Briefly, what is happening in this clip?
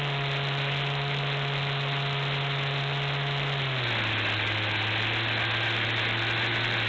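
Model aircraft's motor heard from an onboard camera: a steady drone over rushing noise that drops in pitch in several distinct steps as the throttle is eased back.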